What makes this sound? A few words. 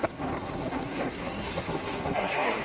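car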